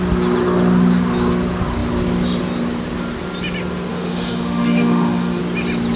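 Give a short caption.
Roadside outdoor sound.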